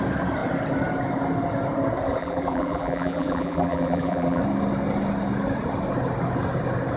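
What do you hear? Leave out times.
Heavy diesel engines of wrecker tow trucks and an excavator running steadily.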